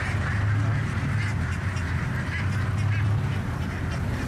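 A large flock of caged ducks quacking, many calls overlapping, over the steady low hum of a boat engine.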